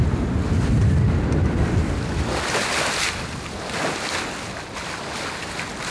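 Wind buffeting the microphone with a heavy rumble. Then, from about two and a half seconds in, the bow wave of a sailboat sailing upwind hisses and splashes along the hull in surges a second or two apart.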